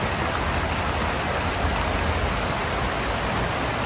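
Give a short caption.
Steady rain falling on leafy foliage, a continuous hiss with scattered drip ticks.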